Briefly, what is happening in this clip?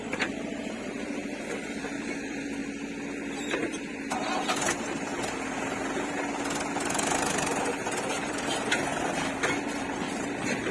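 Diesel engines of a JCB 3DX backhoe loader and a Mahindra tractor running with a steady hum, with occasional short knocks as the backhoe bucket works the soil.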